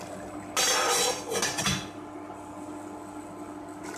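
A sharp clatter about a second in, followed by two smaller knocks: a lid or utensil knocking against a non-stick kadhai. A steady low hum runs underneath.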